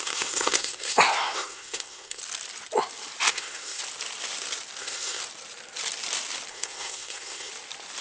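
Footsteps crunching and rustling through dry leaf litter, with the phone brushing past vegetation, making irregular crackles and clicks. Two short pitched sounds come about one and two and a half seconds in.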